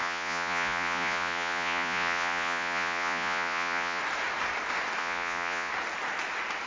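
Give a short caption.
Audience applauding.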